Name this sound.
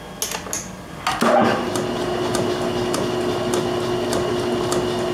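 metal lathe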